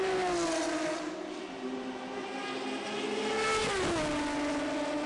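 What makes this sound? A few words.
race car engine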